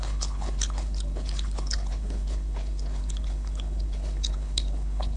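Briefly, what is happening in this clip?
Close-up mouth sounds of a person chewing rice and curry eaten by hand: soft wet chewing with many small scattered clicks and crunches, over a steady low hum.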